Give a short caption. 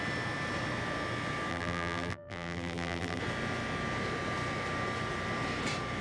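Steady mechanical hum and hiss of shop machinery, with two steady high whining tones over it.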